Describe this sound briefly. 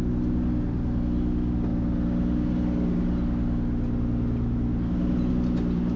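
Straight-piped exhaust of a big-turbo Toyota Supra MKIV's 2JZ straight-six, heard from inside the cabin, which the driver calls pretty loud. It holds a steady low note.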